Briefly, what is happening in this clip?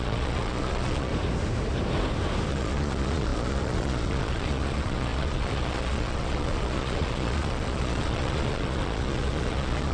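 Steady wind rumble over the microphone of a camera on a moving car, mixed with the car's road noise.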